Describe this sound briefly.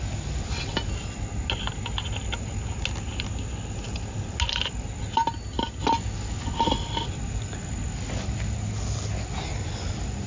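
Steel tool tip clicking and scraping against a centrifugal clutch's snap ring and hub as the ring is pried out of its groove.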